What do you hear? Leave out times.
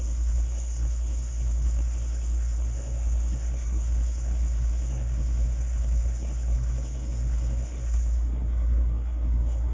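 Air hissing out of a lawn tractor's rear tire valve as the tire is let down toward 10 psi.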